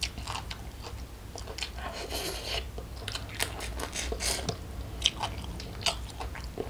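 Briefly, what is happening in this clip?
Close-miked eating of jumbo shrimp in chilli sambal: steady chewing and crunching, with many sharp wet mouth clicks.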